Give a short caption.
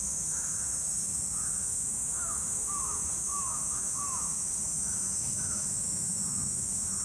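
Crows cawing repeatedly in short calls throughout, over a steady high-pitched hiss.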